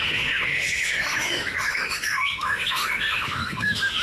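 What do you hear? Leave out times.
Several caged white-rumped shamas singing at once, a dense overlapping chorus of varied chirps, whistles and rapid trills.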